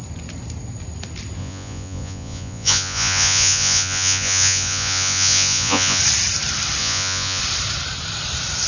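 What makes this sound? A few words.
hose spray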